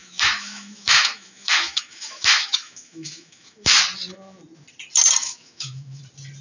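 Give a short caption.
Kitchen knife slicing a carrot on a plastic cutting board.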